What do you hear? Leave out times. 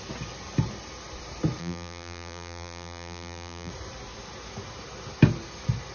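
Kitchen tap running steadily into a stainless steel sink, with about a dozen irregular knocks of the knife and catfish against a plastic cleaning board clamped over the sink.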